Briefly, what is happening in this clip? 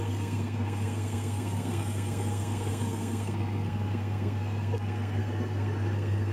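Metal lathe running steadily with a strong low motor hum while its tool cuts the outside diameter of a steel bar, throwing off swarf.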